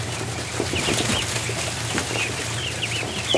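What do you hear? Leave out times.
A crowd of ducklings peeping without pause, many short high peeps overlapping, over a steady low hum.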